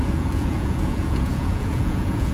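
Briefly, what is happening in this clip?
Steady rumble of a car's engine and tyres heard from inside the cabin while driving on a snow-covered road.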